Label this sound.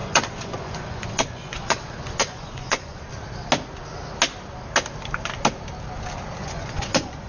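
tool strikes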